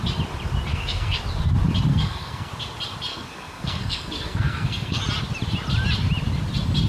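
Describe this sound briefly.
Great egret nestlings giving short, rapidly repeated high calls.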